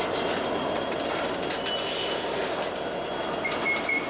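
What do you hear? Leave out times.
Freight train's tank cars and covered hopper rolling past: a steady rumble of steel wheels on rail.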